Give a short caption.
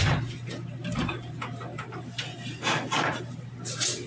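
Kitchen handling noise.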